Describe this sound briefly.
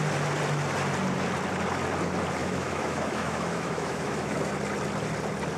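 Outboard motor pushing a small fishing boat at trolling speed.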